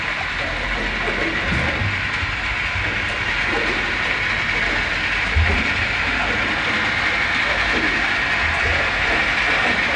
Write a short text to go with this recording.
Standing on the river bank watching the boats pass the sound they make underwater is inaudible. However, it is loud and often strident. This recording uses a hydrophone and normal microphones. The track starts above water and slowly crossfades below the surface. Water slopping against the pier is heard from both, albeit differently, but the sound of the boats only underwater. Coots call at the beginning.